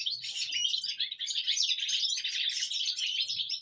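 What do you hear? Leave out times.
European goldfinches twittering and chirping, many birds at once in a dense, continuous chorus.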